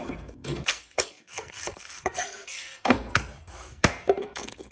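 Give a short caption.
A quick run of kitchen cooking sounds.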